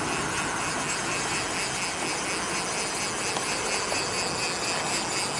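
Steady rushing noise of a fast-flowing river, with a low, unsteady rumble underneath.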